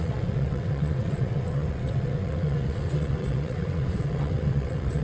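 Steady low mechanical rumble with an even hiss over it, unbroken and without speech.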